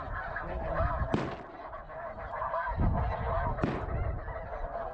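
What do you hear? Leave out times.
A dense chorus of snow goose calls, many overlapping honks running together without a break. A few sharp taps are heard along the way.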